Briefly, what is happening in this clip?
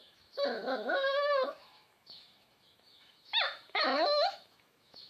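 Miniature pinscher puppy barking.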